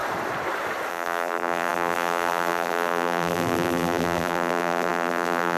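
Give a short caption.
Sea waves washing up the beach.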